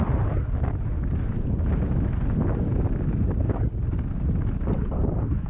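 Wind rushing over a mountain-bike rider's action-camera microphone at speed, with tyres rumbling over the dirt trail and the bike knocking and rattling over bumps many times.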